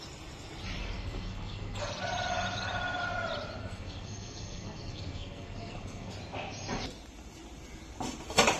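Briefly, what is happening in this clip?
Onions, herbs and green chillies frying in a covered pan.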